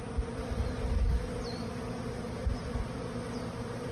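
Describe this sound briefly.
Honey bees buzzing steadily in and around open stacked wooden hive boxes, a colony awake and active.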